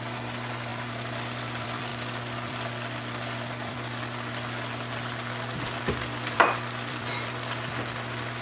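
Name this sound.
cooking pot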